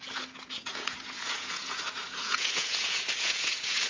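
A few sharp clicks of thin cardboard box flaps being folded open, then white tissue paper wrapping crinkling and rustling continuously as it is pulled out and unwrapped.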